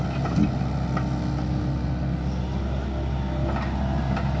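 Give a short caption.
Hitachi tracked excavator's diesel engine running steadily under load as it works logs.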